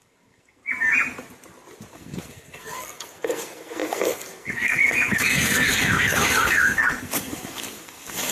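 An animal calling: a short wavering cry about a second in, then a longer chattering call of about two seconds past the middle, with several sharp clicks or knocks among them.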